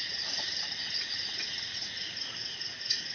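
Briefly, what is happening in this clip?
Crickets chirping in a steady, fast-pulsing night chorus at several overlapping pitches, with faint clicks now and then.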